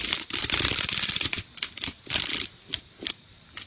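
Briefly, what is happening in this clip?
Cicada giving its harsh rattling distress buzz while held by a katydid.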